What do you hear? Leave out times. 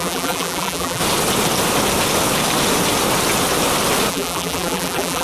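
A steady, even rain-like hiss with a few faint ticks.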